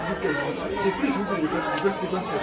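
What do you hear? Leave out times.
Several people talking at once in overlapping chatter.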